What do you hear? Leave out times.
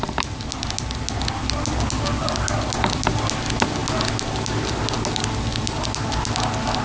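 Baby Syrian hamster nibbling food crumbs in a hand.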